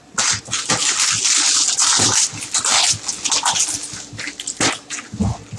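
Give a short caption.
Cellophane-wrapped trading-card packs being handled on a table.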